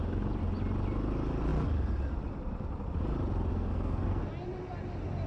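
Motorcycle engine running while being ridden, a steady low drone; it cuts off abruptly about four seconds in, giving way to quieter street sound.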